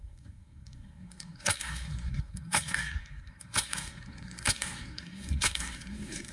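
Sig Sauer Virtus .22 PCP air rifle firing six rapid shots, about one a second, at a clay target moving down a zipline.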